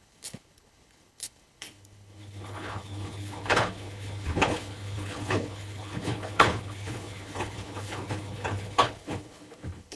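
Bosch Avantixx 8 front-loading washing machine on a wash cycle: after a quiet pause a click comes about one and a half seconds in, then the drum motor hums while the drum turns, with wet laundry sloshing and thudding about once a second. The drum stops near the end.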